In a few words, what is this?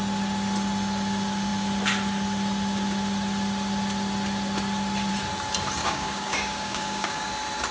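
injection moulding machine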